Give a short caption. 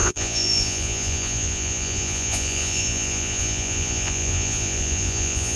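Late-summer insect chorus, crickets and katydids, chirring steadily in several high-pitched layers, with a few scattered sharp clicks.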